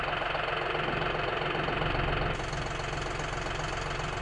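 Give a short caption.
Tractor's diesel engine running steadily with a strong low hum.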